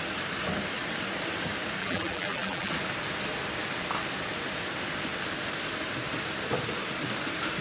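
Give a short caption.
Crabs in coconut-milk chilli gravy simmering in a pan: a steady hiss with scattered pops of bubbles bursting.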